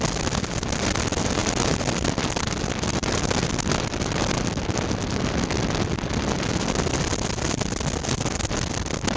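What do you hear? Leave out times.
Steady wind rush over a helmet-mounted microphone while riding, with the 2019 Suzuki V-Strom 650's V-twin engine running underneath.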